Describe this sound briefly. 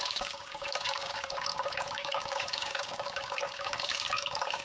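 A thin stream of tap water trickling into a ceramic bowl while a white Java sparrow splashes and flutters in it, bathing. A steady tone runs under the water noise.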